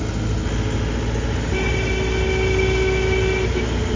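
Tempo Traveller van running along a mountain road, heard from inside the cabin as a steady engine and road rumble. For about two seconds in the middle a steady pitched tone sounds over it.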